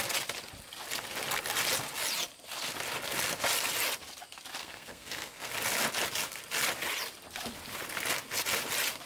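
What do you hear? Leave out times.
Palm fronds rustling and crinkling in repeated noisy bursts as the long leaves are handled and pushed into place on a thatched roof.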